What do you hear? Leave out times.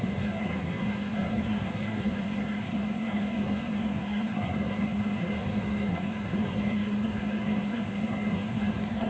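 Heavy-vehicle diesel engine idling steadily, with a strong low hum.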